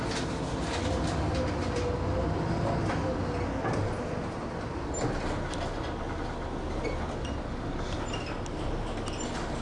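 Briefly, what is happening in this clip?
City bus heard from inside the cabin while driving: engine drone that rises and falls in pitch with speed, over steady road noise and small rattles of the bodywork.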